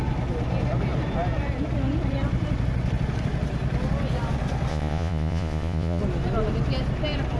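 Motorcycle engine idling, a steady low hum, with people talking in the background.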